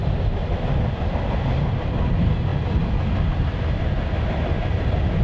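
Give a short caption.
Freight train's mixed cars (tank cars, boxcars and covered hoppers) rolling steadily past on the rails.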